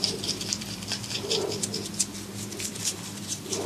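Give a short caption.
A small brush working white foam inside a person's ear close to the microphone: dense, fine crackling and ticking of foam and bristles.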